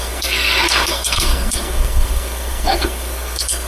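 About ten sharp, irregular computer mouse clicks, bunched in the first two seconds and again near the end, with a brief soft rustle around a second in and a steady low hum underneath.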